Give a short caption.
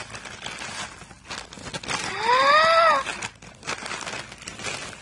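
Thin plastic poly mailer bag crinkling and tearing as it is handled and ripped open by hand.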